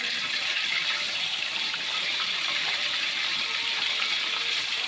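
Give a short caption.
Tofu frying in hot oil in a wok.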